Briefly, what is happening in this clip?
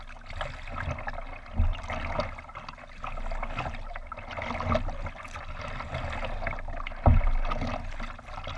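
Water lapping and trickling along the hull of a moving kayak, a steady wash with a few dull low thumps now and then.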